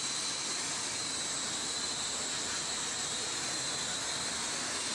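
Small four-rotor toy quadcopter drone hovering overhead, its propellers and motors making a steady high-pitched whirring hiss.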